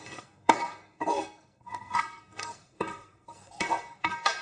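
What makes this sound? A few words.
frying pan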